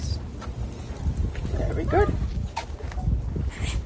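Footsteps of a person and a leashed dog walking on an asphalt driveway, heard as a few sparse, sharp taps over a low rumble, with a short spoken word of praise about two seconds in.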